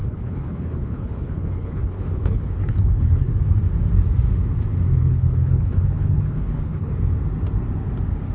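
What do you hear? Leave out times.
Car engine and road noise heard from inside the cabin as the car drives.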